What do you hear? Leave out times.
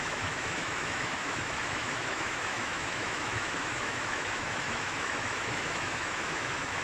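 Shallow mountain river running over rocks and stones: a steady, unbroken rush of flowing water.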